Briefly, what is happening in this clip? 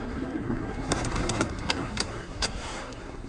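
Mountain bike rolling over a wooden plank boardwalk: the tyres clatter across the slats in a rapid, continuous run of clicks and knocks, with the bike rattling.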